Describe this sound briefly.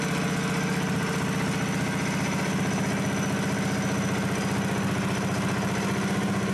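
Predator single-cylinder small engine running steadily, driving through a torque converter and chain.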